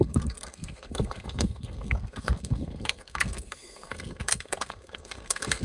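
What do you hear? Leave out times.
Several people gulping down water from plastic water bottles held upside down, with irregular swallowing sounds and the thin plastic bottles crinkling.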